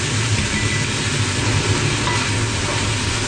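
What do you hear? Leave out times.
Vegetables frying in curry paste in a cast-iron pot, a steady sizzle, stirred with a wooden spoon.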